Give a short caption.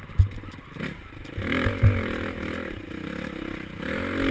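Dirt bike engine revving up and backing off over and over as it is ridden over rough trail, with frequent thumps and clatter from the bike hitting bumps.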